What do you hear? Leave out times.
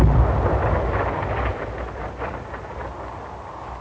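Artillery shell explosions on an old film soundtrack.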